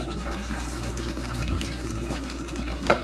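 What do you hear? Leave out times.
A wooden spatula stirs chunks of eggplant through simmering tomato sauce in a pan, making soft wet sloshing with scattered light ticks.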